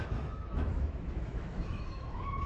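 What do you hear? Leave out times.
Mine-train roller coaster cars rolling along the track, heard from on board.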